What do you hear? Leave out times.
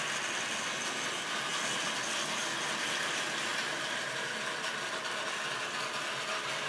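Model railway train running past: the wheels of a long rake of small model wagons clattering over the track, with the locomotive's small electric motor and gears whirring, in a steady continuous rattle.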